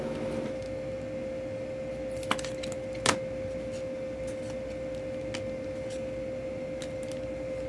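Trading cards and their holders being handled, giving a few sharp clicks; the loudest comes about three seconds in. A steady faint tone runs underneath.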